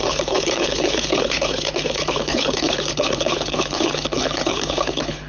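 Wire hand whisk beating eggs and sugar in a stainless steel bowl, its wires clinking against the metal about three times a second, then stopping near the end. The eggs and sugar are being whipped into a foamy sponge-cake batter.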